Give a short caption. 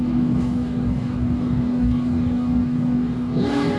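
Passenger train coach interior while the train is running: a steady low rumble, with a steady hum after a brief cut.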